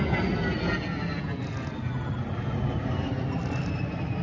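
An A-10 Thunderbolt II's twin turbofan engines whine over a broad rumble as it flies past, the whine falling steadily in pitch.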